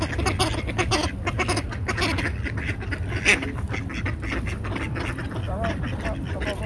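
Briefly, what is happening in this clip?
Mallard ducks quacking now and then over a steady low rumble, with people's voices in the background.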